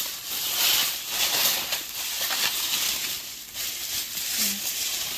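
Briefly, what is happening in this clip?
Plastic bubble wrap crinkling and rustling as it is handled and pulled away from a wrapped doll, in a string of uneven surges.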